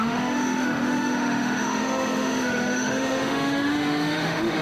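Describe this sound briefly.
Race car engine heard from inside the cockpit under hard driving.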